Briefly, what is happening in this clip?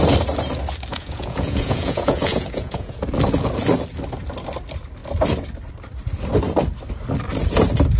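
Steel snow chain links clinking and rattling in several irregular bursts as the chain is slid over a truck tire and gathered up from the ground.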